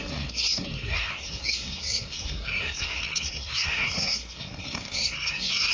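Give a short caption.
A cage of star finches chirping with many short, high calls while wings flutter as birds fly between perches. A few short, lower calls come in now and then.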